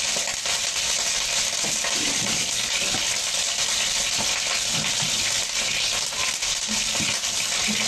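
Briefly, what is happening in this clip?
Squid stir-frying in a hot pan, sizzling steadily as it is stirred.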